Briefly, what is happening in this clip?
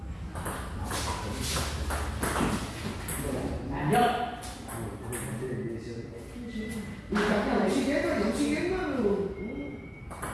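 Table tennis ball clicking off paddles and the table in doubles rallies, a run of sharp ticks with short gaps between points.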